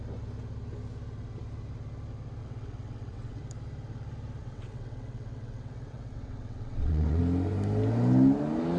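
BMW X3 M Competition's twin-turbo inline-six idling steadily, then, about six and a half seconds in, rising fast in pitch and getting much louder as the SUV launches hard from a standstill in performance mode. A sharp crack comes near the end.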